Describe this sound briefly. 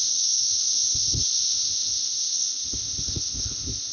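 Dense chorus of periodical cicadas in the trees, a loud, steady, high-pitched drone that never lets up. There are occasional low rumbles on the microphone.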